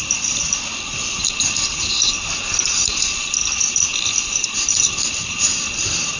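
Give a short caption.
A cat's claws scraping at a packed wall of snow, heard as short, irregular scratches over a steady high-pitched whine.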